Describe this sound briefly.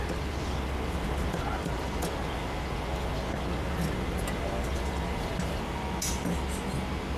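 A chef's knife chopping garlic, chili and celery on a plastic cutting board: scattered, irregular taps of the blade on the board.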